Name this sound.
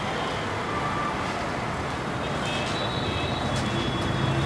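background noise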